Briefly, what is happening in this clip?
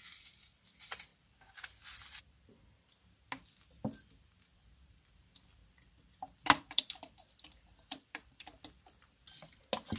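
Hands handling a plastic packet of instant snow powder over a cut-glass bowl.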